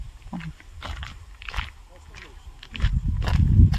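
Footsteps of a person walking outdoors, sounding as short separate steps. In the last second a louder low rumble builds up, like wind or handling noise on the microphone.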